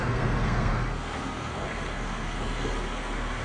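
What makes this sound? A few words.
van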